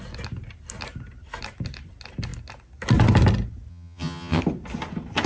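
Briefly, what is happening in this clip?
Irregular handling sounds: scattered clicks and knocks.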